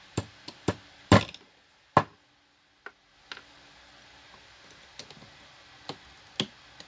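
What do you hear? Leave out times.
Irregular sharp clicks and knocks of a new bush and its spring clip being pressed and levered into a stand fan motor's metal end cover by hand and with pliers.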